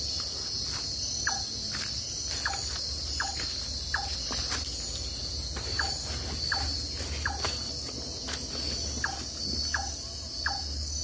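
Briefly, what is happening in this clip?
Night-time tropical forest insect chorus: a steady, high-pitched shrill of crickets and other insects.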